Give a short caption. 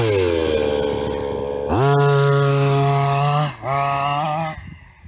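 Modified 30.5cc two-stroke gasoline engine of an HPI Baja radio-controlled buggy on high-speed runs, its buzz rising and falling in pitch with the throttle as it passes.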